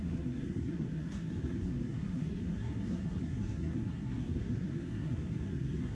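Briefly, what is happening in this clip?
Steady low rumble inside the cabin of a Boeing 787-9 on the ground, with faint steady tones and a few faint clicks.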